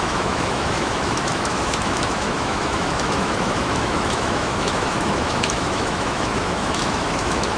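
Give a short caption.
Steady rain sound with scattered light drop ticks, used as the masking layer of a subliminal audio track.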